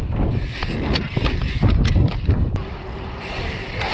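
Mountain bike riding down a rough trail: a steady low rumble of tyres and wind on the microphone, with frequent clicks and knocks from the bike rattling over bumps.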